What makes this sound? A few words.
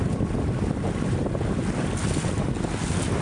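wind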